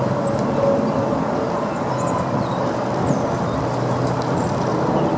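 Steady low rumble of distant road traffic, with a few faint, short, high bird chirps over it.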